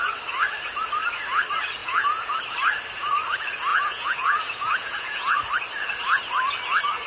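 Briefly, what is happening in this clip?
Outdoor nature ambience.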